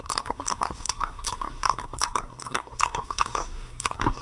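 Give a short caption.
Human mouth sounds, a fast run of tongue and lip clicks, pops and smacks, made into hands cupped around the mouth right at a microphone, with the cupped hands giving them a hollow tone.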